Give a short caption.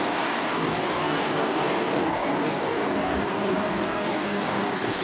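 Engines of a pack of dirt-track race trucks running at speed around the oval, several engines blending into one steady, loud sound.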